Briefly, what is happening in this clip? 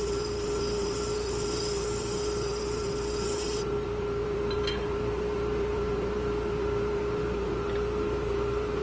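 Wood lathe running with a steady motor whine and low hum.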